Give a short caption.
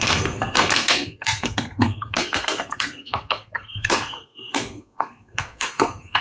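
Crinkling and crackling of a foil-lined plastic potato chip packet as it is handled and torn open, in long bursts broken by a few short pauses.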